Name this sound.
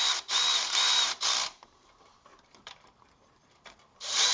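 power ratchet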